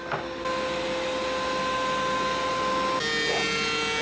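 Steady whine of a running motor, like a power tool, with its pitch changing suddenly about half a second in and again about three seconds in.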